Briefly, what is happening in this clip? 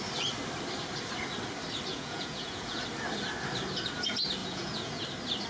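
Small birds chirping in the background: scattered short, high chirps over a steady hiss.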